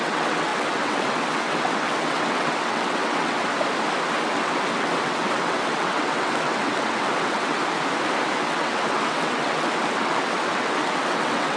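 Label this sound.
stream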